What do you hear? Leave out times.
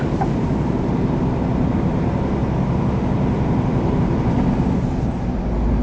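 Scania R440's 13-litre diesel engine running as the truck drives slowly, heard from inside the cab.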